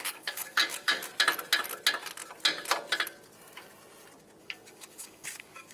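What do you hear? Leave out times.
Socket ratchet clicking while loosening a brake caliper bracket bolt.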